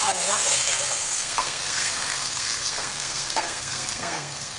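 Hot tempering oil with mustard seeds, dried red chillies and curry leaves sizzling in an aluminium kadai as curd is poured in and stirred with a ladle. The sizzle fades gradually.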